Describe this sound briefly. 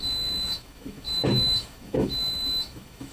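Anycubic Wash & Cure station beeping.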